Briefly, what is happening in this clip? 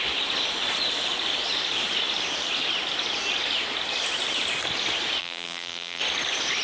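Forest ambience.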